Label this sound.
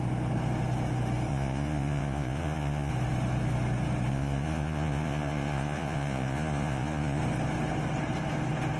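combine harvester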